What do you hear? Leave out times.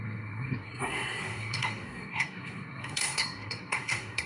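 Irregular metallic clinks and ticks of a wrench and socket working on the timing belt tensioner bolt as it is tightened.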